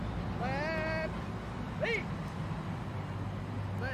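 A sheep bleating once, a call that rises then holds. About a second later comes a brief, sharp high-pitched squeal that falls steeply. A steady low rumble runs underneath.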